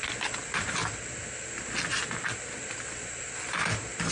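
Plastic blister packs of fishing jigs being handled and set down on a wooden table: a scatter of light crinkles and taps, with a louder clatter near the end.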